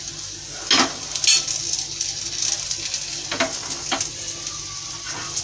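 Minced-chicken seekh kebabs and patties shallow-frying in a little oil, with a faint steady sizzle. A few light clicks come as the kebabs are turned in the pan.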